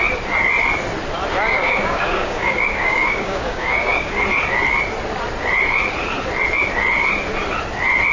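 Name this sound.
frog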